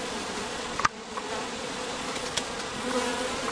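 Honey bee swarm buzzing close up: a steady hum. There is a brief knock about half a second in.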